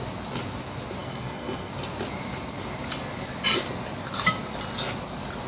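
A metal spoon clinking against a ceramic bowl a few times, the loudest clinks about three and a half seconds in and shortly after, some ringing briefly.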